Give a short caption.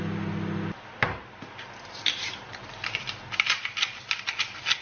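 Kitchen handling noises: clinks and knocks of crockery and utensils.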